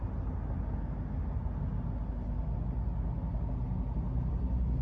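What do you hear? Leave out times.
Lexus LC 500's 5.0-litre V8 idling steadily.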